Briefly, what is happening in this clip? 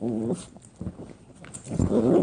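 Small dogs growling as they play-wrestle, in several short bouts.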